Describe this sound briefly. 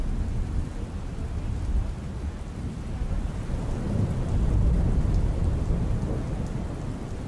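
Steady rain falling.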